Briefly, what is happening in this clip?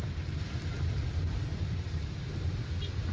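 Steady low rumble of a vehicle's engine and tyres on a wet road, heard from inside the cabin while driving.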